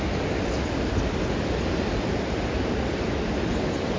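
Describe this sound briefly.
Steady rush of a mountain river flowing over stones and gravel.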